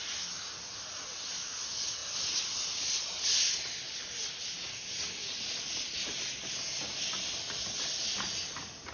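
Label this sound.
steam locomotive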